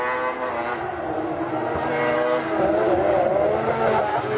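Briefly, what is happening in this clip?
Hill-climb race cars passing one after another at full throttle, engines revving up and changing gear.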